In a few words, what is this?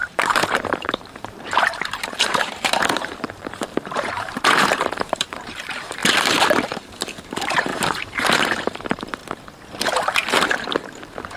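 footsteps in mud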